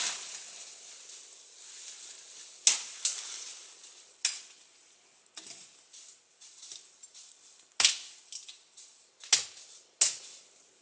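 Machete hacking through forest undergrowth: about nine sharp chops at irregular gaps of one to two seconds, with leaves and branches rustling between them.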